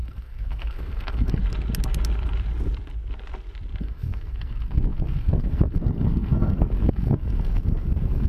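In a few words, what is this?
wind noise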